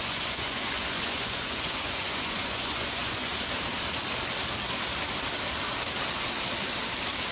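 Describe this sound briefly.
Torrential rain pouring steadily, an even hiss of rain on surfaces.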